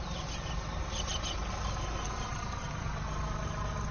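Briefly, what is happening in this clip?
Diesel engine of a 62 kVA generator set, the 370 engine, running steadily with a low, even drone. Faint short high chirps come and go over it.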